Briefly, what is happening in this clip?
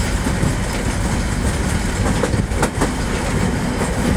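LHB passenger coaches running at speed, heard from aboard the train: a steady loud rumble of wheels on track, with irregular clicks of wheels over rail joints.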